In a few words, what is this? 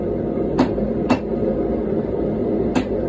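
forging hammer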